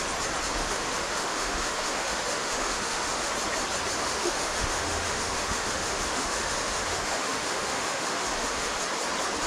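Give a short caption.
Shallow creek water running steadily over stones and pebbles.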